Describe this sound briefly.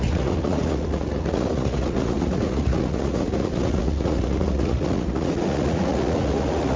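Dense fireworks barrage: many aerial shells and rising comets bursting at once in a continuous, rapid crackle of reports.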